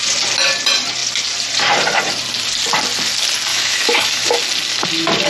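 Shrimp frying in hot butter in a frying pan, sizzling steadily, while a wooden spatula scrapes and knocks against the pan in short irregular strokes.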